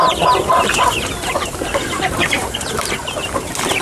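A pen of young chickens calling: a drawn-out call ends just after the start and a few short calls follow within the first second, over many small high peeps from the rest of the flock.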